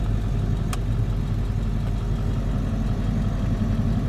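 Pickup truck's engine running at a steady low hum, heard from inside the cab, with a single faint click about a second in.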